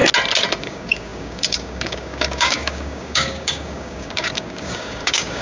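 Click-type torque wrench (Emerson EM-29) with its socket on car wheel lug nuts: irregular metallic clicks and clinks as the nuts are tightened in turn to the set torque, a few close together near the start, then single clicks spaced out.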